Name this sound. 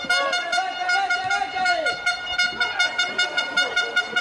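horn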